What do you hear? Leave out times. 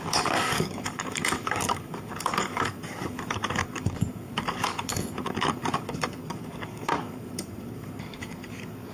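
Clear plastic blister packaging crinkling while small plastic and metal Beyblade parts are handled, with scattered sharp clicks and taps and several longer stretches of crinkling.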